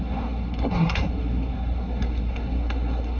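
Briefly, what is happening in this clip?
Makeup items handled on a tabletop: scattered light clicks and taps.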